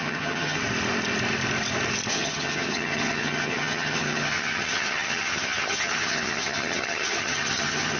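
Jawa 350 motorcycle's two-stroke twin engine running steadily under way, with road noise.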